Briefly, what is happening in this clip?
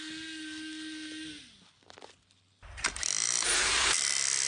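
Homemade tool made from an electric jackhammer fitted with a shovel blade, its motor run in repeated short bursts, pitch rising and falling as it speeds up and slows.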